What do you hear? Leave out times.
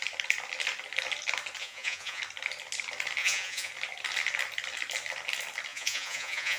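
Mustard seeds spluttering in hot sesame oil in a steel kadai.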